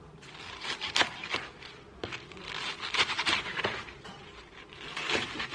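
Chef's knife cutting through a bunch of fresh spinach on a wooden cutting board: crisp crunching of the stems with knocks of the blade on the board, in irregular strokes about a second or two apart.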